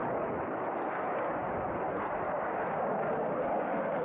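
Fighter jet's engines making a loud, steady rushing roar as it flies a display manoeuvre; the sound drops off abruptly near the end.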